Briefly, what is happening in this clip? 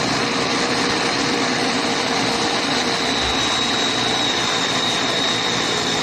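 CQW.NO1 Capsule Cutter Quatre electric mini food chopper running, its blades chopping vegetables in the bowl with a steady motor whine. It runs in three presses.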